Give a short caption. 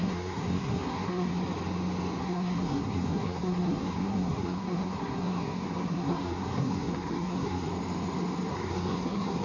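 Kubota rice combine harvester running steadily under load as it cuts rice, its diesel engine giving a steady low drone over dense machine noise.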